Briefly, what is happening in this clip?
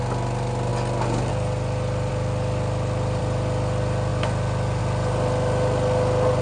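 Small gasoline engine of a hydraulic log splitter running steadily.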